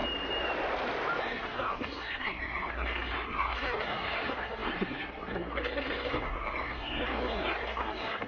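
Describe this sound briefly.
Many birds calling over one another in a dense chorus of short chirps and whistles, with a steady low rumble underneath.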